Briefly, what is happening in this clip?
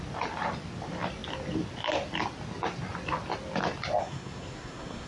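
Several domestic cats eating from a plastic bowl.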